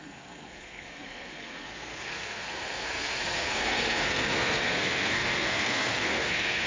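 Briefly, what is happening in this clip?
Tokaido Shinkansen high-speed trains passing.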